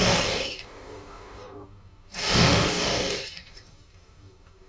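Industrial sewing machine stitching in two short fast runs about two seconds apart, its motor humming steadily between them until it eases off near the end.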